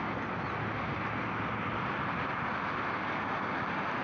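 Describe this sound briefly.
Steady rushing rumble of a jet airliner rolling out on the runway just after landing.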